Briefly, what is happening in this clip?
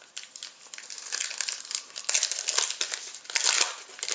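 Foil wrapper of a Zenith hockey card pack being torn open and crinkled.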